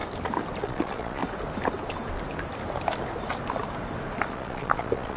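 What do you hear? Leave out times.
Small waves of a calm sea lapping at the shoreline.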